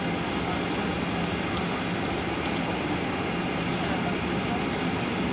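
Steady cabin noise of a Boeing 737-800 taxiing on its CFM56-7B turbofans, heard from inside the cabin: an even rushing hum with a steady low drone under it.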